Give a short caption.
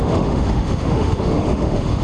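Wind buffeting a car-hood-mounted microphone at road speed, with the car's tyre and engine noise underneath: a loud, steady rush.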